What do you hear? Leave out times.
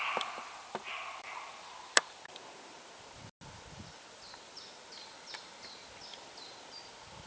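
Roe buck barking.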